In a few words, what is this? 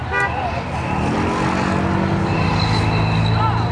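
car horn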